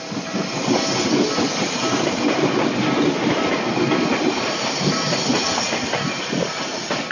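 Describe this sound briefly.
Tokyu 7000 series electric train passing close by over a level crossing at low speed, its wheels clattering and clicking over the rail joints and crossing.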